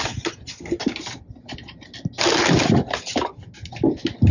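Tissue paper and cardboard box rustling and crinkling as a leather boot is lifted out, loudest about two and a half seconds in, then a few soft knocks near the end as the boot is set down on a wooden desk.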